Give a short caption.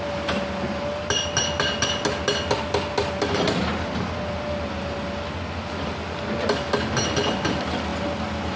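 Excavator-mounted hydraulic rock breaker hammering rock.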